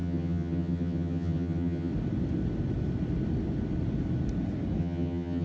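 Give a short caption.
Steady airliner cabin noise from a window seat beside the wing: turbofan jet engine and airflow making a dense, even low rush with a faint thin whine above it.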